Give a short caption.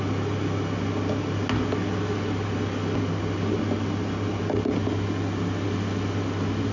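Microwave oven running with a steady hum.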